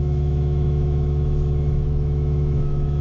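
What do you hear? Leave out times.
Excavator diesel engine running steadily at a constant speed as the machine works, with a few faint clicks.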